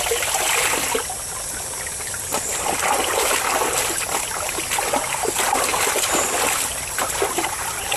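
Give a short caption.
A shallow stony stream running, with water pouring and splashing off wet laundry as it is lifted, dipped and swished by hand in the current. The splashing swells and fades several times.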